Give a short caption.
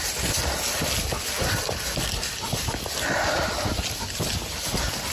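Footsteps of a person and a leashed dog walking on a dry dirt trail covered in pine needles and leaf litter, with the dog panting in the heat.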